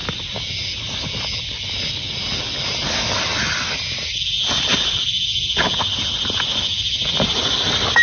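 Rustling and soft knocks of a backpack and camping gear being handled and set down on the forest floor, with a steady high insect drone behind. One sharp click with a brief ring comes near the end.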